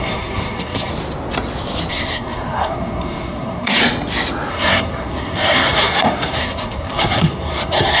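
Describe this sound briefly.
Wooden frame pieces and metal bar clamps being handled on a workbench: scattered knocks and clicks of wood and metal.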